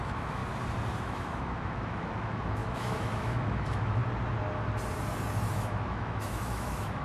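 Aerosol spray-paint can spraying black paint in short hissing bursts. There are three main sprays of under a second each, starting about two and a half seconds in, with a few brief fainter puffs, over a steady low hum.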